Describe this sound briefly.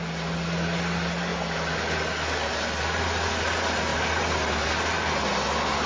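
Off-road vehicle engine running as it drives.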